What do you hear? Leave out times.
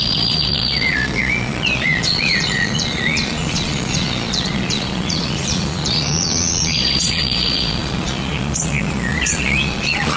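Small songbirds calling and chirping.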